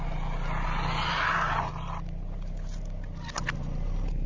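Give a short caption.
A car's tyre crushes plastic yogurt cups and breadsticks on asphalt, with a steady engine hum underneath.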